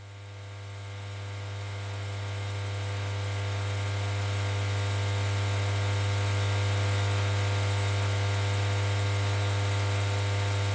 Close up recording of a humming electrical substation transformer box. Recorded with ZOOM H5.
Kauno rajono savivaldybė, Kauno apskritis, Lietuva